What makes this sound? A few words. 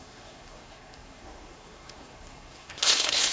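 aluminium foil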